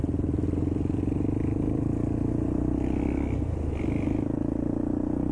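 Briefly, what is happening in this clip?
Motorcycle engine running steadily while riding, its drone holding an even pitch.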